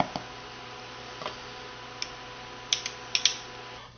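Stainless steel garlic press clicking as it is squeezed, and a knife tapping and scraping minced garlic on a wooden cutting board: scattered sharp clicks, with a quick cluster about three seconds in. A faint steady hum sits behind them and drops away near the end.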